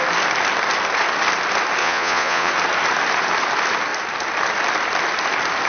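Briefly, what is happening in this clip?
A large crowd giving a standing ovation.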